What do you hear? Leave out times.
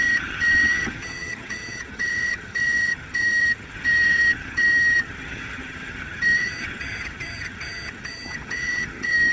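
Paraglider variometer beeping its climb tone.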